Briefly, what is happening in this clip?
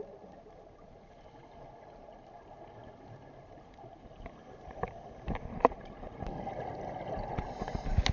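Scuba diving heard underwater: a diver breathing through a regulator.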